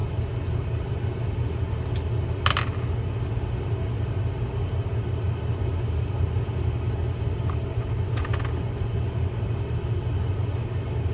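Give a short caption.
Small metal parts of an Okuma Salina 80 bait feeder reel clicking and clinking as the reel body is taken apart by hand, over a steady low hum.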